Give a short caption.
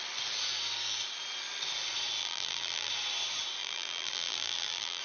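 Angle grinder with a carving disc shaping oak wood, its motor whining steadily and dipping in pitch as the disc bites, with the grinding noise coming in repeated strokes.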